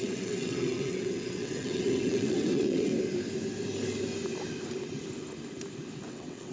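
Passenger train coaches rolling past on the rails, their wheels rumbling. The sound is loudest about two and a half seconds in as the tail of the train goes by, then slowly fades as the train moves away.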